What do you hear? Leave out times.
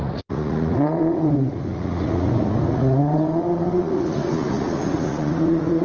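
Maserati GranTurismo S's 4.7-litre V8 revving as it accelerates, its loud engine note climbing and dropping several times through the gears.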